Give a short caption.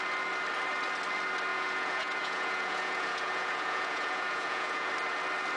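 Massey Ferguson 3085 tractor running steadily under load while pulling an Amazone Catros 3001 disc harrow through dry soil, heard from inside the cab: an even mechanical noise with a constant whine over it.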